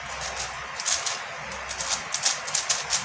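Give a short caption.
Plastic clicking and clacking of an MF5S 5x5 speed cube being turned by hand in quick, irregular flurries of layer turns, over a steady hiss. Its owner finds this cube a bit stiff.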